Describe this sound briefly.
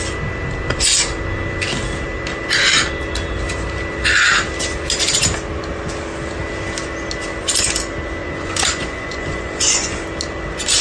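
Clothes hangers scraping and clicking along a metal rail as garments are pushed aside one at a time, with fabric rustling.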